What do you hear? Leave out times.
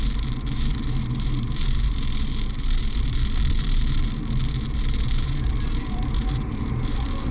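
Porsche 718 Boxster GTS's 4.0-litre flat-six with its stock exhaust, heard from inside the cabin while driving: a steady low engine drone mixed with road noise, swelling and easing a little.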